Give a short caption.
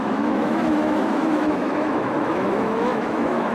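Several open-wheel dirt-track race car engines running together, their pitch rising and falling as the cars accelerate and back off around the oval.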